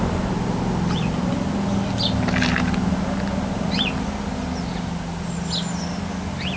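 Birds chirping, a few short falling calls now and then, over a low steady hum.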